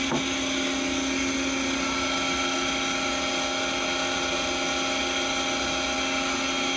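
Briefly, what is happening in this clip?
Giddings and Lewis PMC-50 CNC horizontal boring mill running, a steady whine of several even tones that does not rise or fall.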